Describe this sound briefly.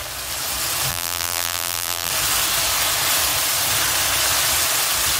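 Beef lung and sliced onions frying in vegetable oil in an uncovered pan.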